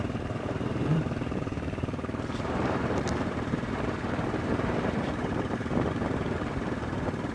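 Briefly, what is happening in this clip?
Go-kart engine running steadily.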